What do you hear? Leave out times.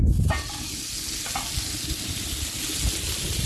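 Bone-in ribeye steak sizzling on a very hot ridged griddle over a rocket stove.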